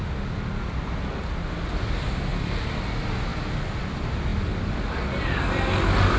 Zhonghua St., Luzhou Dist., New Taipei City - Selling sound
In front the fruit shop, Selling sound, Traffic Noise, Binaural recordings, Sony PCM D50 + Soundman OKM II
New Taipei City, Taiwan, October 2013